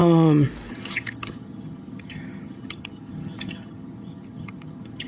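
A woman's short, loud vocal 'ohh' that falls in pitch, followed by a few faint scattered clicks.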